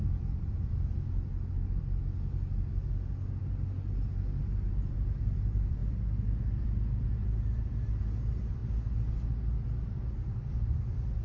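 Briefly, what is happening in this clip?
Steady low rumble of a car's engine and tyres heard from inside the cabin while driving.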